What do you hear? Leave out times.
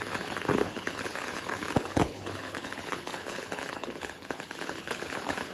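Fireworks going off overhead: a dense, unbroken barrage of crackling and popping with frequent sharp bangs.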